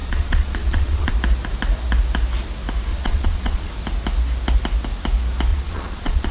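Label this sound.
stylus writing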